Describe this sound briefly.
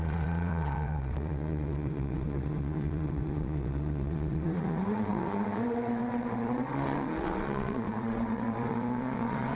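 Folk-race car engine heard from inside the cabin, revving up and dropping back over and over as the driver shifts and lifts through corners.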